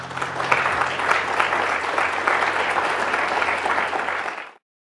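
Audience applause: many hands clapping at once, running steadily and then cutting off suddenly near the end.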